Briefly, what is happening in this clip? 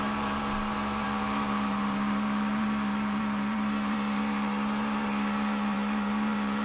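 Metal lathe boring an interrupted cut inside the bore of a steel gear forging: the boring tool sings with a steady hum over the running lathe. The cut is interrupted because the bore was double cut, which makes the part defective.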